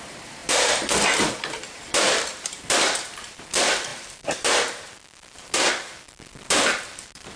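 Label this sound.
bat smashing electronics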